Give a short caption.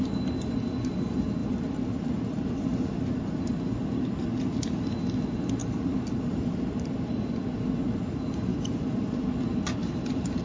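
Small light clicks of a precision screwdriver and tiny screws on a plastic mouse shell during reassembly, over a steady low hum of workshop machinery.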